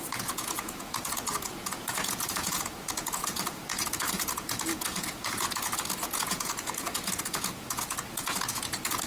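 Typing on a Logitech Illuminated Keyboard's flat, low-profile keys: a steady patter of quick key clicks with a few brief pauses, a sound called quite pleasant.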